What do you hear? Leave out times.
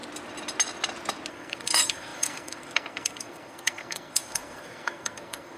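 Metal lug nuts clinking and clicking as they are handled and spun by hand onto the wheel studs of an alloy wheel.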